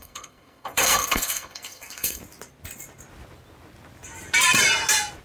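Steel bandsaw-mill blade clinking and rattling as it is handled, in two bursts, about half a second in and near the end, with a brief metallic ring in the second.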